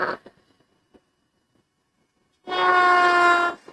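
Handheld trim router cutting the edge of a small wooden block: a short burst of cutting noise at the very start, then near the end about a second of steady motor whine, dropping slightly in pitch as the bit takes the wood, that cuts off abruptly.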